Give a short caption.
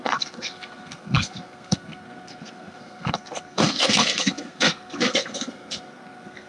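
Kittens playing on and around a carpeted cat tree: scattered light knocks, clicks and scratchy rustles.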